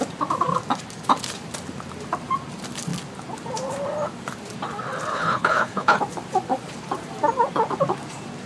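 Several chickens clucking close by in short calls, with a longer drawn-out call about three and a half to five and a half seconds in and a quick run of clucks about seven and a half seconds in, plus a few sharp clicks.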